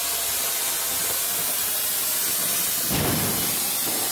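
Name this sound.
firework fountain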